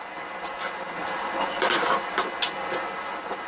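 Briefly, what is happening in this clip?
Cleaver chopping meatloaf strips into small cubes on a plastic cutting board.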